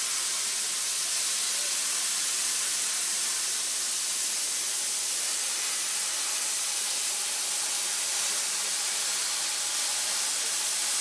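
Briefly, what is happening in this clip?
8000 W laser cutter cutting 16 mm brass plate: a steady, even hiss from the cutting head as the beam and gas jet work through the metal.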